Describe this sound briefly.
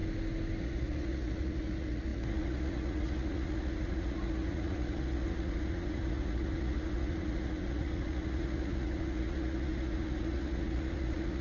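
Car engine idling with a low rumble.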